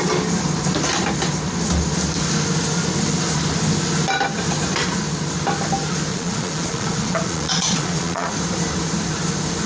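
Metal utensils clinking and scraping against pots and dishes, with about a dozen separate sharp clinks, over a steady low hum.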